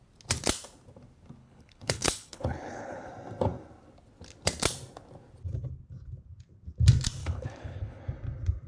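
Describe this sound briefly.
Electrical cable being cut and stripped by hand.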